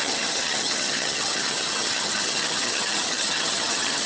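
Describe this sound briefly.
Mitsubishi four-colour sheetfed offset press running: a steady, loud mechanical clatter of its cylinders, rollers and gears, with a continuous hiss.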